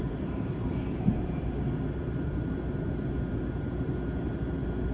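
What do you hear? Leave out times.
Inside a Yokohama Blue Line 3000S subway car with a Mitsubishi IGBT-VVVF inverter, running slowly into a station and stopping.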